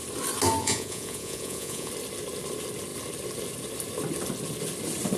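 Spice paste sizzling and bubbling in oil in a pressure cooker, the masala-rinse water just poured in, while a steel ladle stirs it. The ladle knocks sharply against the pot twice about half a second in and once near the end.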